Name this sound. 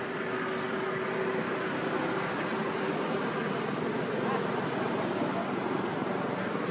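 ambient noise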